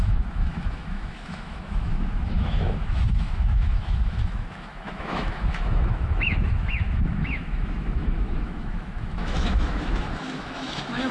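Walking footsteps on grassy ground, with irregular low thumps on the camera microphone. A little past halfway come three short high chirps, and in the last two seconds faint voices can be heard.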